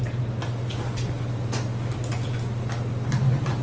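Scattered faint clicks and small taps, several a second at irregular spacing, over a steady low electrical hum in a courtroom microphone feed.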